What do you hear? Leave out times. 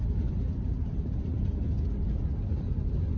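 Ride noise inside a moving transit bus: a steady engine hum and low road rumble.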